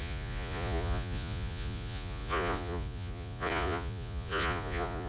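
Wooden spatula stirring a thick cooked dal-and-vegetable mixture in a non-stick frying pan, with three sharp knocks of the spatula against the pan, about a second apart, from about two and a half seconds in.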